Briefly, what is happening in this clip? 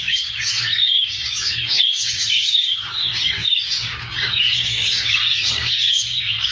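A flock of budgerigars chattering and chirping without a break, a dense busy warble of many birds at once.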